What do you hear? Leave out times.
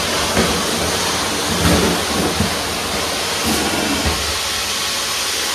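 Tile and grout cleaning equipment running with a steady, loud hiss, like pressurised spray and vacuum recovery.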